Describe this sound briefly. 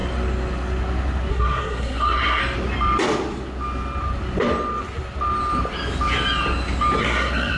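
XCMG EX215C excavator's Isuzu 6BG diesel running under load as it tracks up the trailer's steel loading ramps.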